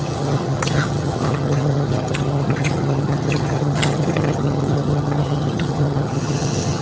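A person biting and chewing a snack close to the microphone, with scattered small crunchy clicks, over a steady low hum.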